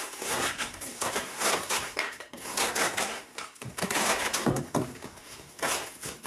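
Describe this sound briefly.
Extrema Ratio Task C folding knife cutting and sawing through corrugated cardboard, with the board ripping and tearing as it goes: rasping strokes one after another.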